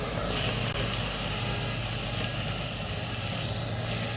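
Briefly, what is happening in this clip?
Diesel engine of a small bus labouring in low gear on a rough dirt road.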